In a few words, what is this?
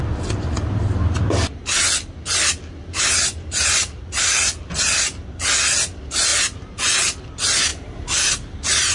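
spray can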